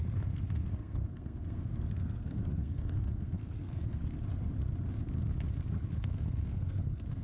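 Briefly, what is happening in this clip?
Bicycle rolling steadily along a gravel path: a constant low rumble of tyre and wind noise on the microphone, with scattered small clicks and rattles from the gravel and the bike.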